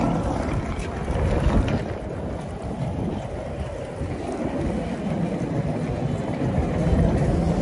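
Wind buffeting the microphone: a low, uneven rumble that rises and falls.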